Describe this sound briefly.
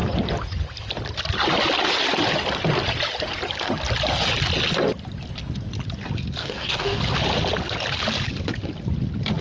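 Water lapping and splashing against a small wooden boat, with wind rumbling on the microphone.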